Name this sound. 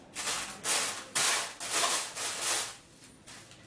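screws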